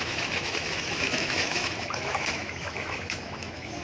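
Fish splashing at the water's surface as they snatch food tossed to them, with two sharper splashes in the second half.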